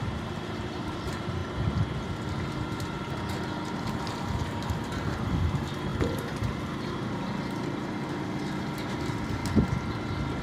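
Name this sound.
motor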